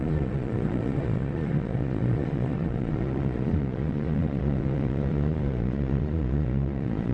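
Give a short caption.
A city bus running along the road, heard from inside the cabin: steady engine and road noise.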